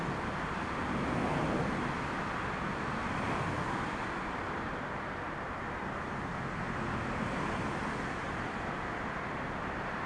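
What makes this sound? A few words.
jet engine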